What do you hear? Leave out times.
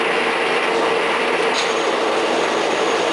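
Vintage Lindgren drill press starting up and running, its motor and drive giving a loud, steady mechanical hum while the bit bores into a heavy wooden beam.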